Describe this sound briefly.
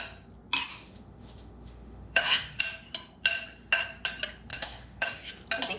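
Chunky pineapple-and-pepper sauce being poured from a glass bowl into a slow cooker crock, with a knock against the rim early on.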